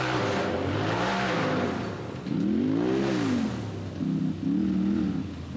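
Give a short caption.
Race UTV engine revving hard as it climbs a rough dirt hill.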